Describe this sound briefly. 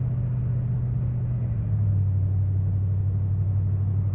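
Inside a truck's cabin while driving on a wet highway: a loud, steady low drone of engine and tyre noise over a haze of road noise.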